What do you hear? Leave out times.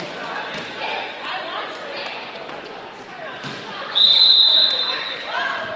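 Indoor volleyball match: a referee's whistle blows four short steady blasts, while players and spectators shout and cheer.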